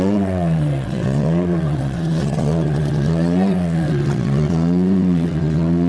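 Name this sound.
car engine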